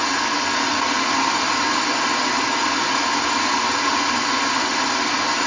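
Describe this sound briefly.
Steady whirring hiss with a faint hum of a small fan running.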